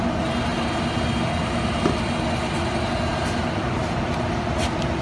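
Steady low rumble with a faint hum, from the cooker's burner running under a large steel pan, with one light knock about two seconds in.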